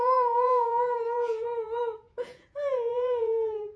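A woman's mock crying behind her hands: two long, wavering wails with a short break a little after two seconds in, stopping just before the end.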